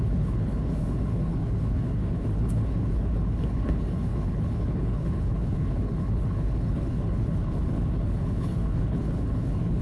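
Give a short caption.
Steady, loud cabin noise of a Boeing 737 heard from a window seat over the wing: engine and airflow noise with a thin steady whine, unchanging throughout, while the plane descends toward landing.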